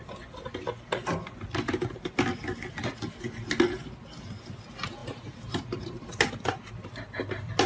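A small plastic bottle knocking and rolling on a wooden floor as a hamster pushes it about: irregular light clicks and taps, a few every second.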